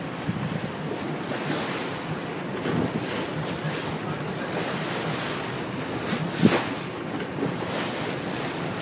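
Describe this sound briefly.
Wind buffeting a phone microphone on a boat at sea, with the wash of sea water beneath, broken by a few sharper gusts.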